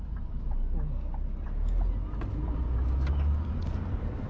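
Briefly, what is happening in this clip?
Vehicle engine running with a steady low drone, heard from inside the cab, with light rattles and clicks over it.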